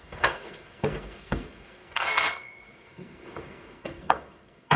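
Clicks and clatter of tools and a wooden block being handled, then sharp knocks near the end as a hammer strikes the wood block held against a metal electrical back box, driving it into the brick wall.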